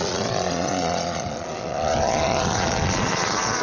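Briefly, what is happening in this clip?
Radio-controlled scale model Spitfire flying past, its motor and propeller giving a continuous note.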